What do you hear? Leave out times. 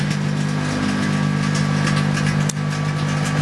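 Microwave oven running with a steady deep hum.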